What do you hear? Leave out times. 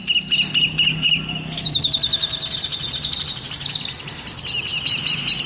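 Several wild birds calling at once.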